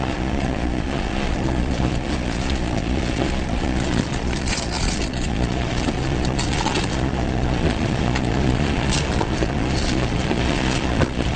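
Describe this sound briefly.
Strong wind and rain battering a vehicle, heard from inside the cabin, with many sharp ticks and knocks of rain and falling debris striking the windshield and body.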